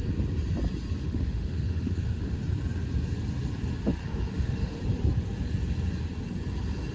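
Four D-18T turbofans of an Antonov An-124-100 running at taxi power: a steady distant rumble with a faint whine. Heavy wind buffeting on the microphone sits over it.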